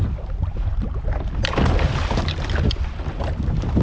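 Water splashing as a hooked mahi-mahi thrashes at the surface beside the jet ski, over steady low wind noise on the microphone.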